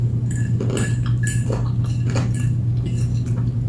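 A person chewing food, with a metal fork making scattered light clicks against a plate, over a steady low hum.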